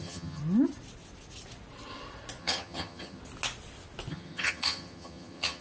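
A series of sharp plastic clicks and taps as plastic marker pens and their caps are handled on a tabletop. A water brush is set down, and a red dual-tip watercolour marker is picked up and readied to draw.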